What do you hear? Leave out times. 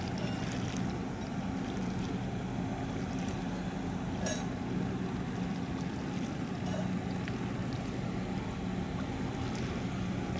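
Tugboat's diesel engines running steadily while underway, a low drone with water wash and wind noise.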